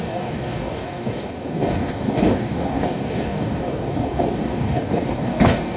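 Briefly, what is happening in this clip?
Indian Railways express train running, its coach wheels clattering over rail joints and points, with a few sharp clanks.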